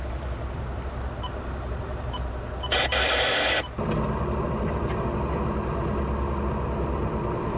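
Outboard motor of an inflatable rescue boat running at low speed, a steady low rumble. About three seconds in, a rushing hiss lasts about a second.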